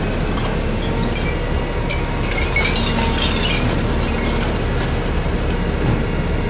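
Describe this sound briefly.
Natural-gas garbage truck running steadily as its load of recyclables slides out of the raised tailgate, with scattered clinks and rattles of bottles and cans falling.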